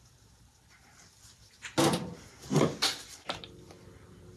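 A few short knocks of handling around a plastic mixing bowl, then a stick blender starting up about three and a half seconds in with a faint steady motor hum, mixing fragrance oil into soap batter.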